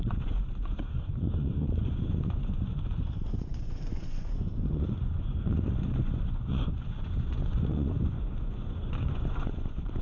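Mountain bike descending fast on a dirt forest trail: a continuous rumble from the tyres and bike over the rough ground, with frequent knocks and rattles from bumps.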